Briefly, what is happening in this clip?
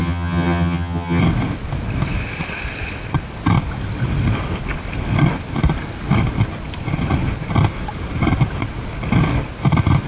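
Double-bladed kayak paddle strokes.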